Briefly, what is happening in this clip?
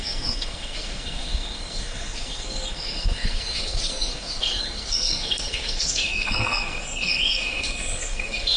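Many small birds chirping and twittering continuously in quick overlapping calls, over a low steady background rumble.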